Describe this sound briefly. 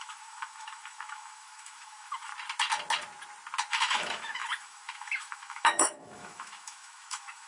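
Scattered metal clinks and knocks of hand work on a forklift's lift chain and fork carriage, a dozen or so separate strokes.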